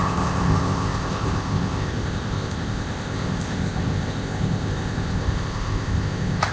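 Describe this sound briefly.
Dreame D10 Plus Gen 2 robot vacuum and its self-emptying base running.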